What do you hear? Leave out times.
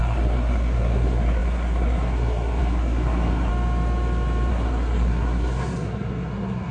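Hyundai R170W-7A wheeled excavator's diesel engine running under hydraulic load.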